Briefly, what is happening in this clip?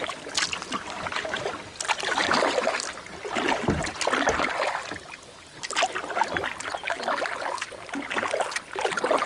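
Kayak paddle strokes.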